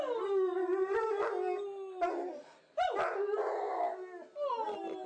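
A young male American Akita howling in long drawn-out calls, with a woman howling along. There are three long howls; the middle one is rougher, and the last one falls in pitch.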